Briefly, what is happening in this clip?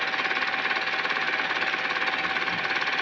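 Home-movie film projector running: a steady, even mechanical clatter and whir from the film advancing through the mechanism, with a faint steady tone over it.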